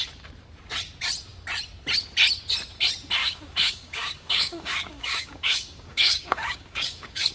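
Baby macaque squealing over and over in short, high-pitched calls, about three a second.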